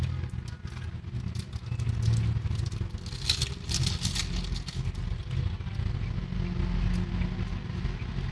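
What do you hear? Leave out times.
Steady low background rumble.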